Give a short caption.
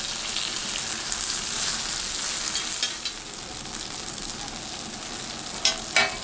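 Gunmandu (Korean pan-fried dumplings) sizzling in oil on a flat griddle, a steady hiss, with a few sharp clicks of metal tongs as they are turned.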